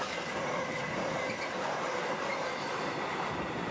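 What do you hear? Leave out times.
Container freight train wagons rolling past at speed: a loud rush of wheel and rail noise with steady squealing tones.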